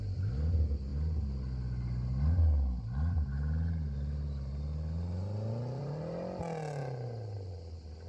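Renault 5 GT Turbo's turbocharged four-cylinder engine revved in a few quick blips, then pulling away: the engine note climbs steadily to a peak about six and a half seconds in, with a brief hiss there, then falls away.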